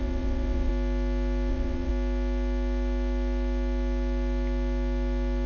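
Steady electrical mains hum: a low, even buzz with a stack of overtones and nothing else, close to silence.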